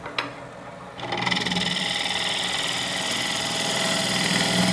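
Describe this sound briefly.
A gouge cutting a spinning wooden blank on a wood lathe: a steady rushing, scraping noise of shavings coming off the wood.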